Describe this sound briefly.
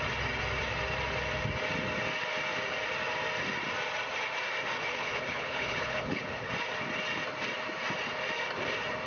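Digger truck's MaxxForce DT diesel running with the Altec digger derrick's hydraulics engaged: a steady engine drone under a high hydraulic whine.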